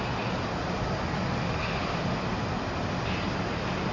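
Steady outdoor background noise: an even low rumble with a hiss above it, and no distinct events.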